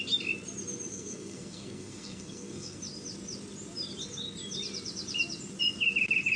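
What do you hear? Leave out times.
Small garden songbirds calling and singing on and off: short chirps and several quick trills of rapidly repeated notes.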